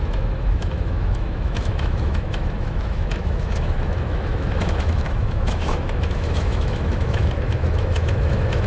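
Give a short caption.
Steady low rumble of wind and road noise while riding a NIU KQi3 Pro electric scooter, with small clicks and rattles from bumps.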